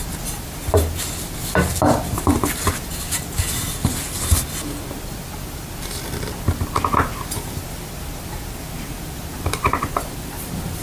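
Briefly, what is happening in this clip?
Hands pressing and flattening bread dough on a countertop, giving a run of soft irregular taps and knocks.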